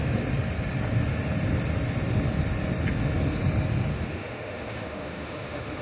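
A steady low rumble with a faint, thin, steady hum, typical of machinery running.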